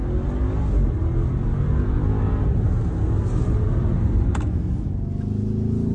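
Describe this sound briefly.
Luxury SUV engine accelerating over road and tyre noise.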